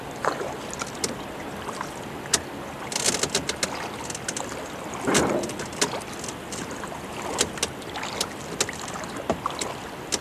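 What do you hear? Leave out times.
Kayak paddling on calm water: irregular splashes and drips from the paddle blades, over a steady wash of water along the hull.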